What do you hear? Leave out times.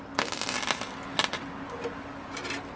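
MIG welder arc crackling and sputtering on sheet-steel patches in short stop-start bursts.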